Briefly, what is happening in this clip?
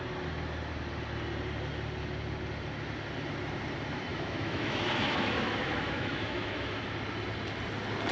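Cadillac ATS-V's twin-turbo V6 idling steadily.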